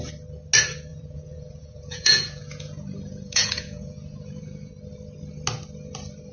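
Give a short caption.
Metal spoon clinking against glass bowls and a glass cup as chopped fruit is spooned out.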